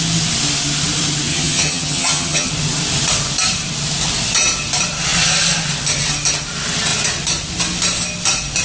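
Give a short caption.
Food sizzling on a teppanyaki steel griddle while metal spatulas scrape and clack against the hot plate.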